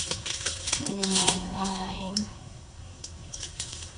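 Small plastic bags of diamond-painting drills crinkling and rustling as they are handled, with a short held hum from a person's voice about a second in. After that the crinkling thins to faint scattered ticks.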